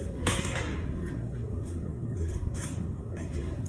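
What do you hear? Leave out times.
Pages of a Bible being turned by hand several times, each a short papery swish, over a steady low background hum.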